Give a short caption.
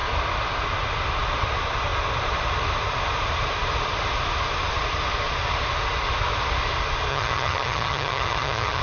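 Natural-gas flare stack on a Marcellus well pad burning off gas: a loud, steady rushing noise over a deep rumble.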